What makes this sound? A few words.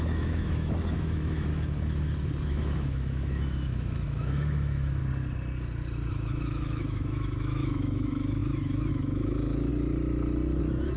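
dirt bike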